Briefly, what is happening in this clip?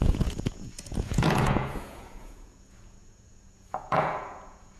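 A quick run of knocks and clicks.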